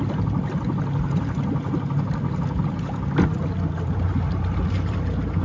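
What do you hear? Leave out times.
Inboard engine of a boat with a 1996 Volvo Penta SX sterndrive running in forward gear at low speed while tied up, its propeller churning the water behind the drive.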